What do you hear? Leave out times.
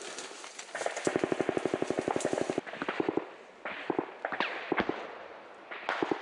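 Gunfire in a firefight.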